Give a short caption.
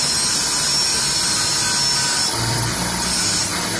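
Electric angle grinder with an abrasive disc grinding down a weld on square steel tubing: a loud, steady, high-pitched grinding whine, broken by several short changes in the noise.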